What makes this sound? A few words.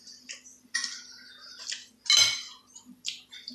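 cutlery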